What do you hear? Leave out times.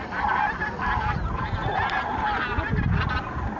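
Flocks of common cranes (Grus grus) calling in flight overhead as they fly in to roost: a dense, continuous chorus of many overlapping trumpeting calls.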